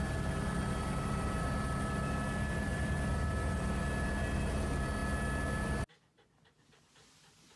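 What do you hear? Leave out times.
Helicopter heard from inside the cockpit in flight.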